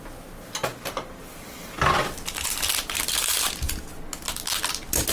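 Foil wrapper of a Panini Gold Standard basketball card pack crinkling and tearing as it is ripped open by hand, starting about one and a half seconds in.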